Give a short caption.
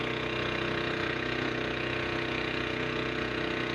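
Small pull-start boat engine running steadily as the boat moves across the water.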